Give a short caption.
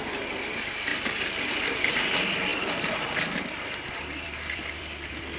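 Battery-powered Plarail toy train, the Yufuin no Mori, running on plastic track: a steady whirring motor with the rattle of its wheels over the track.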